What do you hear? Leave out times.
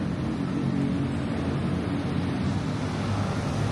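Busy road traffic close by: vehicle engines running in a steady, loud mix with a low hum.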